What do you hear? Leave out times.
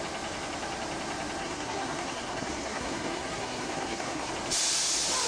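Kenworth cab-over truck's diesel engine idling.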